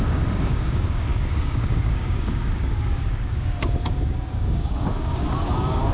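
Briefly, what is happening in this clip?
Wind buffeting the microphone while riding a high-power electric bike: a steady low rumble.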